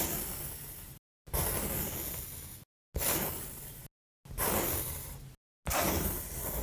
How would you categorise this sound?
Sound effects > Objects / House appliances